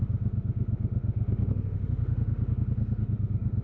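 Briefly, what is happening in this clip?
Triumph Scrambler 1200 XC's 1200 cc parallel-twin engine running at low revs while the bike rides slowly in city traffic.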